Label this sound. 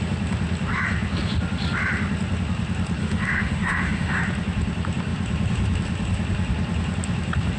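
bird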